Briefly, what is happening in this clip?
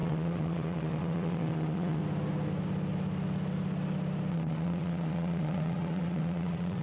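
Light seaplane's engine and propeller droning steadily in flight, heard from inside the cabin.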